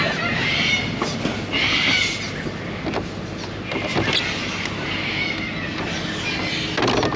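Plastic fan housing being shifted by hand on a caravan roof: scattered light knocks and scrapes, with a louder scrape near the end.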